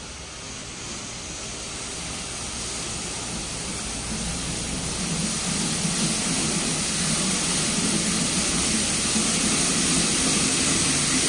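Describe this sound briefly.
High-pressure water spray from a Petit Accutrac 360-I touchless car wash hissing against the car.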